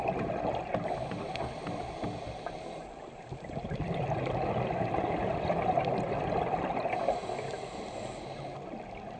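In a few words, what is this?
water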